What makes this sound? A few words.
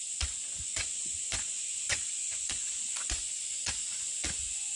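hoe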